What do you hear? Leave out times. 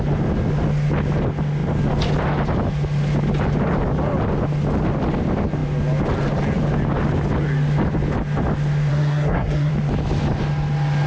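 A boat's 75-horsepower outboard motor running at cruising speed, with wind buffeting the microphone.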